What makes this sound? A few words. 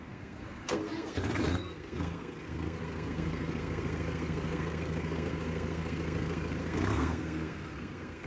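tractor engine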